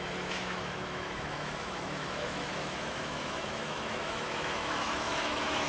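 Small motorcycle engine running steadily while riding, with road and wind noise. It gets a little louder near the end.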